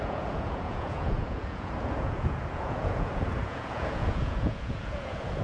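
Wind buffeting the microphone in irregular low gusts over the steady wash of ocean surf.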